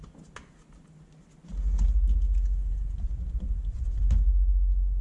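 Light handling clicks and knocks of an LCD panel and its metal parts being moved on a rubber work mat. From about one and a half seconds in, a steady low rumble sets in and becomes the loudest sound.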